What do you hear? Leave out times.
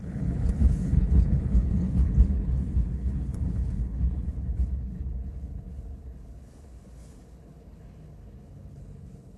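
Car interior sound while driving in city traffic.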